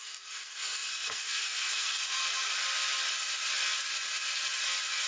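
Table saw running: a loud, steady, hissing whir that builds over the first second and then holds. There is a single sharp click about a second in.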